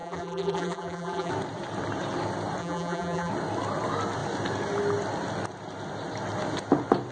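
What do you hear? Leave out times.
Thick spinach-and-potato curry simmering and bubbling in a pan as it is stirred with a wooden spatula, a steady wet sizzling hiss.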